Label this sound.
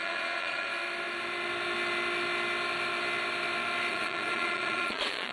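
water pump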